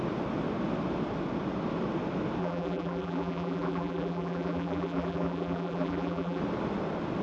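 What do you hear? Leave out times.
Steady noise of a car being driven along a city road, with tyres on pavement and the running engine blended into one even sound.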